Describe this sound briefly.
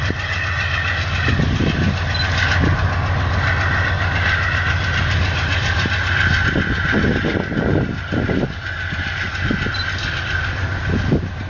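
Pair of GE Dash-9 diesel-electric locomotives working hard as they pull a loaded iron-ore train away: a steady low engine drone with a high whine over it. Wheels knock now and then as the loaded ore wagons roll over the track.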